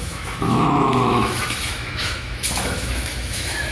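A dog giving a short play growl about half a second in, lasting under a second.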